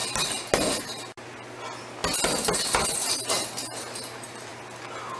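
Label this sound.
punch bag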